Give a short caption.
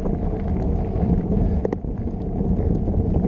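Mountain bike riding over a dirt trail, heard from a camera riding along.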